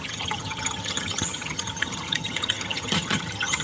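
Water trickling and splashing steadily in a koi pond. Two sharp clicks a fraction of a second apart about three seconds in.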